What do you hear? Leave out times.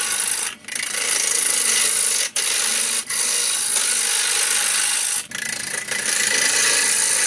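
Turning tool cutting into a spinning, out-of-balance maple blank on a wood lathe: a steady rough scraping hiss of wood being roughed out, broken by several brief gaps where the tool comes off the wood.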